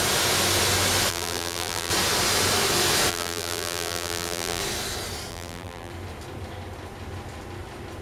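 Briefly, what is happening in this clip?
Massed match heads catching fire in a chain reaction.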